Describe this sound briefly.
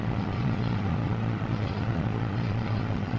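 Steady low hum under an even background hiss, unchanging throughout.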